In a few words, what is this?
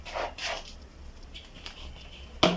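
kitchen containers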